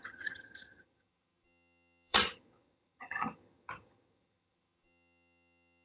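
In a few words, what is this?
pouring water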